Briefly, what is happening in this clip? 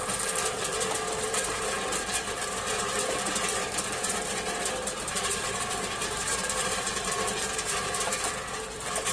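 Tube ice pouring from a 3-ton-per-day tube ice machine's outlet into a plastic basin during harvest.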